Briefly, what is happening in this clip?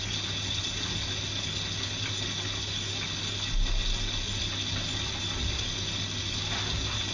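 Miele Supertronic front-loading washing machine taking in water.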